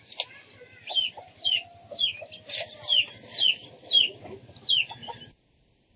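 A bird chirping: a string of short, high, falling chirps about twice a second, with a sharp click about half a second in. The sound cuts off abruptly near the end.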